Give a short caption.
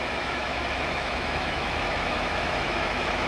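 Freightliner Class 66 diesel locomotive, a two-stroke V12, running as it passes hauling wagons, with rumble from the wheels on the rails. The sound grows gradually louder as the train draws nearer.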